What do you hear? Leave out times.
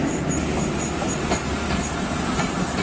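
Train of PT INKA passenger coaches rolling past at platform side, wheels clattering over the rail joints, growing gradually quieter.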